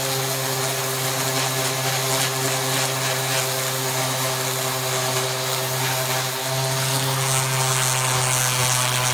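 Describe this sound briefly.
DeWalt random orbit sander with 220-grit paper running steadily against the steel of an axe head, sanding off mud, rust and old paint. A constant motor hum under the hiss of the abrasive.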